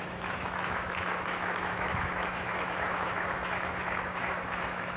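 Congregation applauding, a faint, steady patter of clapping, with a low electrical hum beneath.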